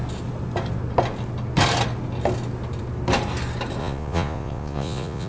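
Slotted plastic spatula scraping and tapping against a nonstick frying pan while eggs are scrambled: short, uneven strokes, one every half second to a second, over a steady low hum.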